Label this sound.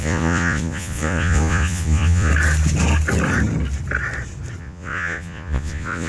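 dog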